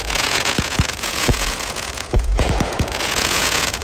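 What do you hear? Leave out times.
350-gram consumer firework cakes firing.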